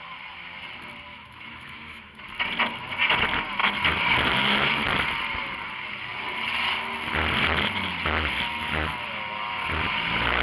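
Compact demolition derby car's engine running, heard from inside the stripped cabin. It is quieter at first, then gets louder from about two and a half seconds in, with repeated knocks and rattles.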